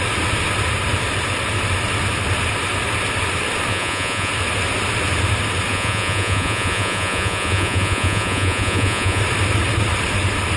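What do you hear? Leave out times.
Steady rush of water from the ebb-tide current running through a narrow tidal gorge, with a low rumble underneath.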